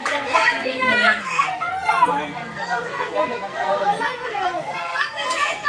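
Children at play shouting and calling out, many high voices overlapping in a busy chatter.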